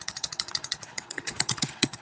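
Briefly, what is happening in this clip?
Typing on a computer keyboard: faint, quick runs of keystrokes.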